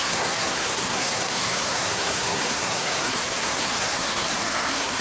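Steady, even hiss of outdoor noise, with a brief louder rush at the very start.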